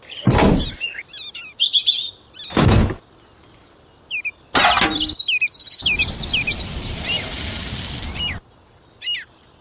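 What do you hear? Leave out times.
Birds chirping throughout, over handling of small toy parts.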